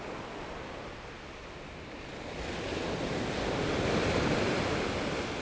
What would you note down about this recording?
Sound waves, Please turn up the volume, Binaural recordings, Zoom H4n+ Soundman OKM II + Rode NT4